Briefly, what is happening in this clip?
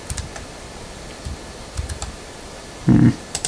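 Scattered faint clicks from a Lenovo ThinkPad laptop's keyboard and touchpad buttons as a command is copied and pasted into a terminal.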